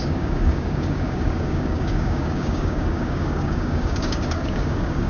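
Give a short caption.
Steady low rumble of an airliner's engines and wheels heard inside the cabin as the aircraft rolls along the ground after landing.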